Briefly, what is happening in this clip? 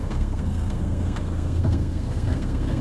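Toyota Hilux LN106 diesel engine pulling steadily under load in low speed while towing a car on a strap, a low drone with scattered knocks and rattles as the pickup and its bed jolt over rough ground.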